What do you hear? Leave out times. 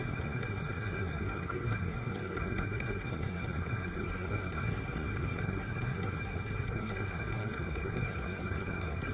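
Vevor diesel air heater running steadily: an even blower whir with a high, steady whine over it and a faint, fast, regular ticking.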